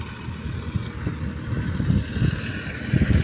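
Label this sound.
wind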